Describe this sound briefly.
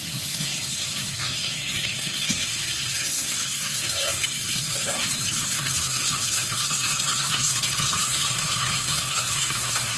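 Tap water running into a plastic bowl of leafy greens in a sink, with hands swishing and splashing the greens in the water.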